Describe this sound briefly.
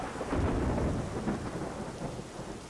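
Heavy rain pouring steadily, with two peals of thunder.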